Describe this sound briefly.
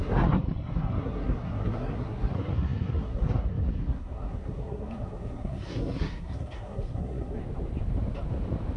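Steady rush of airflow buffeting the microphone in flight under a paraglider.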